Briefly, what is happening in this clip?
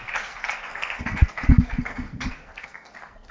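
Congregation applauding.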